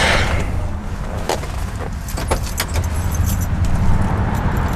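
Handling and movement noise as someone climbs into a car: a rustle of cloth at the start, then a few sharp clicks and rattles, over a steady low rumble.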